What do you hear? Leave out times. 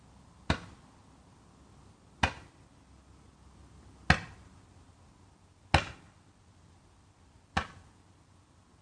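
A repeating firework launching shot after shot.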